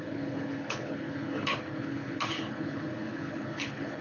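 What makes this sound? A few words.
spatula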